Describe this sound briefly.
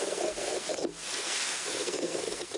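A knife blade shaving curls down a wooden stick to make a feather stick.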